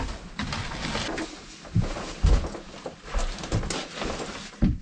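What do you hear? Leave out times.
Footsteps and knocks on wooden boards in a small log room, with the rustle of a heavy canvas bag being lifted and handled; a few sharp thumps stand out.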